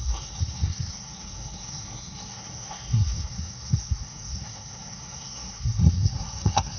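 Steady high-pitched drone of insects in the trees, under an irregular low rumble that grows loudest near the end, with one sharp click shortly before the end.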